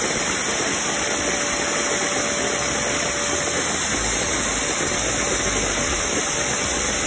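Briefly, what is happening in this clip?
Vacuum cleaner running steadily, air rushing through a hose into a LEGO supercharger, with a steady whine over the hiss.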